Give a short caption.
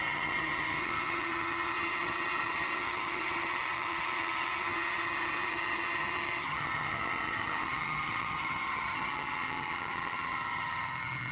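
Kawasaki Z750's inline-four engine running hard at track speed, heard close up beside the engine cases.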